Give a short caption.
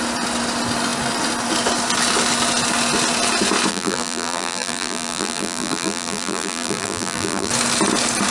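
Tilefish sizzling and crackling on the grill tray of a toaster oven, over a steady low hum.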